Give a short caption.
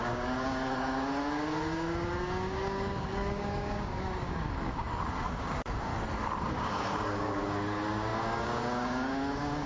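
Racing kart engine heard from on board the kart.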